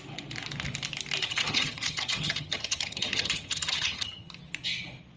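Rapid crinkling and clicking of a small seasoning sachet being handled and shaken as its powder is poured out. The clicking thins out after about four seconds.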